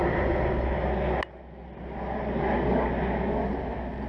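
Turboprop transport plane droning overhead, a steady low engine noise mixed with rushing air. There is a sharp click about one and a half seconds in, after which the sound drops and then builds back up.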